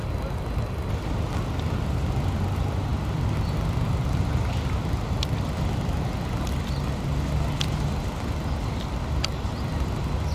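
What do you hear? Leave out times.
Steady low rumble of distant road traffic, with a few faint short ticks over it.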